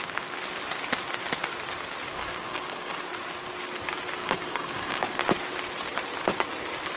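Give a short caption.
Rain falling on a ground blind: a steady hiss with scattered, irregular sharp taps of single drops striking the blind.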